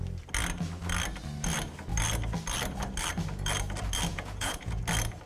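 Hand ratchet with a socket backing out a loosened brake caliper bracket bolt. Its pawl clicks in a steady run of about three clicks a second.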